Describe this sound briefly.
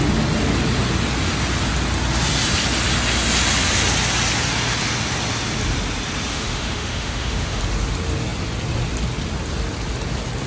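Steady rain with passing road traffic.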